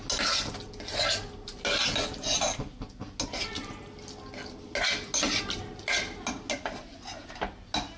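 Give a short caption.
Steel ladle stirring and scraping thick jaggery sweet pongal in a pressure cooker pan, with irregular scrapes and sharp clinks of metal on the pot.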